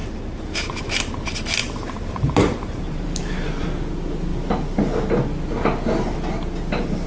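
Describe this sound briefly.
Sharp taps and clicks of wood and metal as a small wooden foot is tapped onto the plunger of a dial indicator mounted in a wooden gauge.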